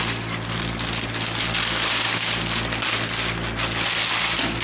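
Clear plastic bag crinkling and rustling as it is pulled off a foam-packed algae scrubber, loudest about two seconds in and again near the end, over a steady low hum.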